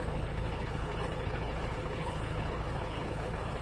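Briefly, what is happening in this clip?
Kubota M6040 tractor's diesel engine running at a steady speed.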